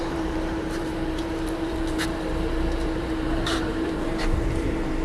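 A steady mechanical hum, one low tone held without change, with a few faint clicks over it.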